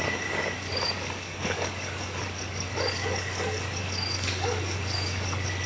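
Crickets chirping, a faint, even high-pitched pulsing about five times a second, over a low steady hum.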